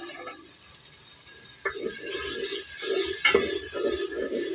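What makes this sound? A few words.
ladle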